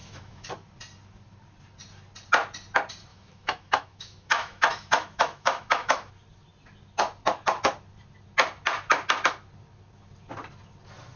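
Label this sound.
hammer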